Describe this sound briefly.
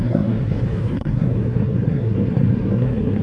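Yamaha NMAX scooter riding along, a steady low rumble of engine and road noise.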